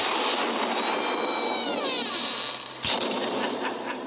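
A dense rushing noise with a falling whistle-like glide, then a sudden loud bang about three seconds in, fading away afterwards.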